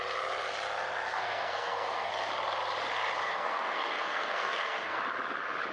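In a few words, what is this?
aircraft engine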